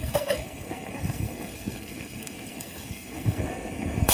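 Wind buffeting the microphone in uneven low rumbles, with a faint click at the start and a short sharp noise about four seconds in.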